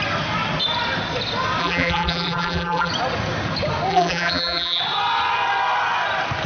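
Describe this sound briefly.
Live sound of a basketball game in a gym: the ball bouncing on the hardwood court among players' and spectators' indistinct voices, echoing in a large hall.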